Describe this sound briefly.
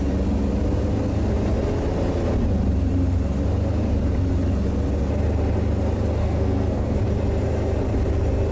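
Engine of a Sherp all-terrain vehicle heard from inside its cab while driving over grassy ground; it runs steadily.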